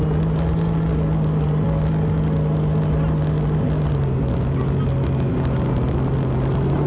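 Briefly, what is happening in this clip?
ATV engine running while riding a dirt trail.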